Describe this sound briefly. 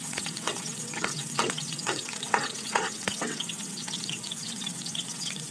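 Chopped garlic and onion sizzling steadily in hot oil in a metal wok, with a metal spatula scraping and clicking against the pan as they are stirred. They are being sautéed until they turn red.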